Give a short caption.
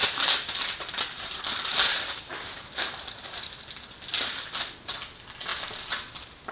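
Thin clear plastic parts bag crinkling and rustling in gloved hands as it is opened and small brake-lever parts are tipped out onto paper.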